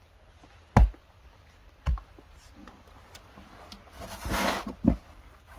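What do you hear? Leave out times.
Hand digging: a few separate knocks of a digging tool striking earth.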